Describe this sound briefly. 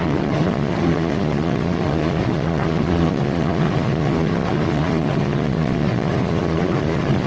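Indesit IDC8T3 condenser tumble dryer running over an hour into a full drying cycle: a steady motor and fan hum with a low even tone and the rush of air.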